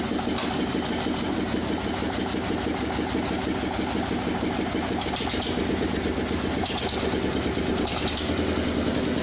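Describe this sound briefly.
Homemade 'grandong' dump truck's engine running steadily and loud.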